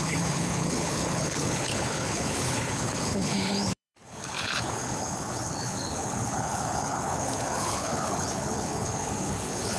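Outdoor ambience of steady insect drone with faint high thin tones, and scattered small clicks and rustles. The sound cuts out completely for a moment about three and a half seconds in, then comes back.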